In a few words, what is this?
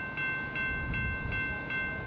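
train bell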